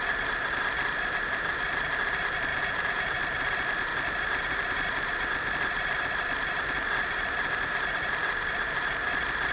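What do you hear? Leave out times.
Steady mechanical hum with constant high whining tones, unchanging throughout.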